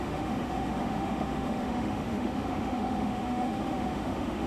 Sound effects > Vehicles
final bus 10
bus, hervanta